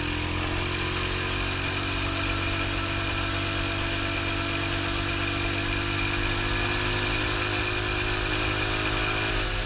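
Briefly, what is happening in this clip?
X19 super pocket bike's small engine pulling under throttle in third gear.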